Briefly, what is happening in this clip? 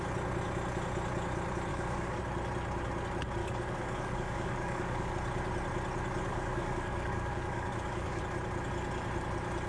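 Detroit Diesel 12.7-litre Series 60 engine of a Freightliner Classic XL semi truck idling at a steady speed.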